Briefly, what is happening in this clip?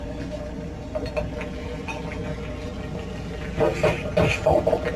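Kitchen cookware and utensils knocking and clinking.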